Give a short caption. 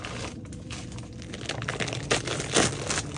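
MRE pouch packaging and plastic-wrapped packets crinkling and rustling as they are torn open and handled, with many small crackles throughout. A steady low hum runs underneath.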